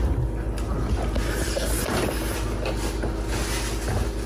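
Eating by hand from a metal plate: soft clicks and scrapes as gloved fingers work rice and curry, with one sharper clink or smack about two seconds in, over a steady low hum.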